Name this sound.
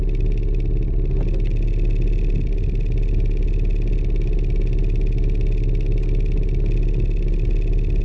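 boat engine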